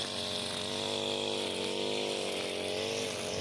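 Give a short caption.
Echo gas string trimmer's two-stroke engine running at high speed, its pitch wavering up and down as the throttle is worked while the line cuts through long grass.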